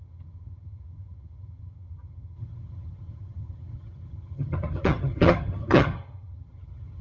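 Shuffling movement, then three loud thumps in quick succession, about half a second apart.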